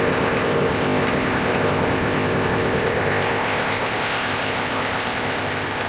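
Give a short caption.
Craftsman 6.5 hp Briggs & Stratton push lawn mower engine.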